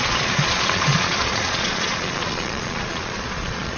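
Coconut milk poured from a bottle into a hot frying pan of pork and curry paste, with a steady sizzling hiss that slowly fades.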